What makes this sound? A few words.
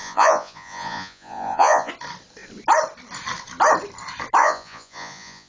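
dog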